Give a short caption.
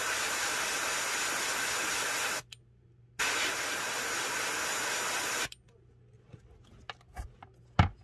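Airbrush spraying paint in three bursts of steady hiss that start and stop sharply as the trigger is pressed and let go.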